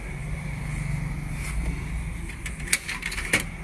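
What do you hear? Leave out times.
Scattered sharp clicks and taps of the plastic parts of an Epson L3250 ink-tank printer being handled during unpacking, over a steady low background rumble.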